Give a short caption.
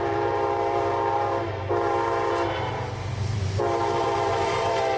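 Amtrak passenger train's GE Genesis diesel locomotive sounding its horn as it approaches and passes, in three blasts with the last one longest. The horn's notes drop in pitch as the engine goes by. After the horn stops, the rumble and clatter of the passing passenger cars continue.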